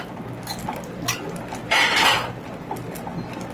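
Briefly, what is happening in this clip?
Metal kitchen utensils clinking and knocking against pans and dishes in irregular, scattered strokes, a few ringing briefly.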